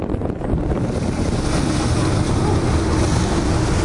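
Wind buffeting the microphone over the steady low rumble of a boat's engine and water churning at the stern. The hiss grows stronger about half a second in.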